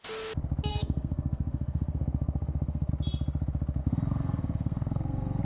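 A short burst of TV-static hiss with a steady beep, cut off twice. Then a KTM Duke 390's single-cylinder engine runs at low speed with an even pulse. About three and a half seconds in, the pulse quickens as the bike picks up speed.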